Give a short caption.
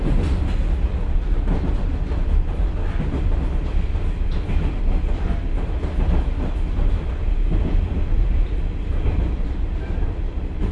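Interior running sound of a JR West KiHa 47 diesel railcar with a Komatsu engine and KTF3335A transmission, at around 60 km/h. A steady engine drone and rolling rail noise fill the cabin, with a few wheel clacks over rail joints.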